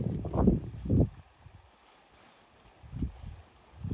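Rustling of a Gore-Tex bivy bag's fabric as it is twisted shut around a stuffed sleeping bag and sleeping pad, loud for about the first second. Then it goes quiet, with one brief soft rustle about three seconds in.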